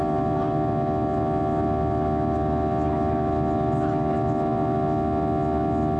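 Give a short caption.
Boeing 737-800's CFM56-7B turbofan engine running at climb power, heard inside the cabin over the wing: a constant drone of steady humming tones over the rush of airflow.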